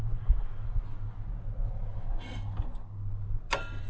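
Steady low rumble of wind on the microphone. There is a short rustle about two and a half seconds in, then a single sharp metal clank with brief ringing near the end as the tractor's steel hood is handled to be opened.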